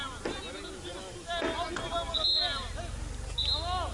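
Players' voices calling across a football pitch, with one sharp thud of a ball being kicked about one and a half seconds in and a lighter knock just after, over a steady low rumble.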